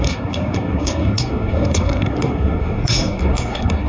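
Plastic LEGO bricks being handled and pressed together: faint light ticks and taps, then two sharper clicks in the last second as a piece snaps on.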